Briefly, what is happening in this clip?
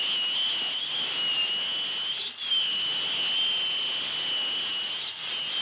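Variable-speed angle grinder with an abrasive disc grinding down a weld bead on aluminium tube: a steady high motor whine that wavers slightly under load, over a rough grinding hiss, with a few brief dips.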